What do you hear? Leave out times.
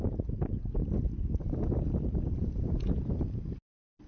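Heavy wind noise buffeting the microphone, a loud rush with scattered small knocks and rustles.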